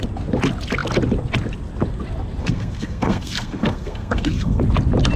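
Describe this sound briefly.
Small waves slapping and lapping against a plastic fishing kayak's hull, with many short knocks and splashes over a steady rush of wind on the microphone.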